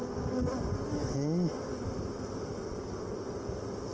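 Many honey bees buzzing steadily on an open comb frame, with one brief knock about half a second in.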